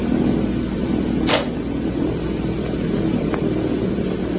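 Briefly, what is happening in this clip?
A low rumbling noise that slowly grows louder.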